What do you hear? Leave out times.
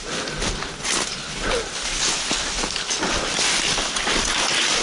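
Footsteps crunching and swishing quickly through dry leaf litter and brush, with irregular rustles and knocks as the walker pushes through the undergrowth behind a tracking dog on a long lead.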